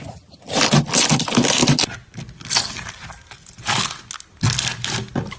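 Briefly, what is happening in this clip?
Hands pressing and kneading slime, making a dense stream of small crackling pops and clicks, with crinkling plastic film around the slime in the later part.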